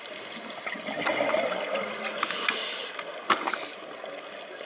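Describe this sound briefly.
Underwater recording of scuba divers breathing.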